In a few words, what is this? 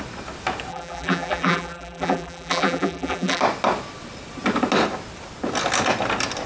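ratchet wrench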